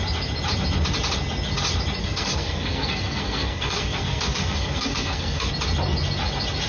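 Funicular cabin running down its track: a steady low rumble with irregular sharp metallic clicks and ticks from the running gear.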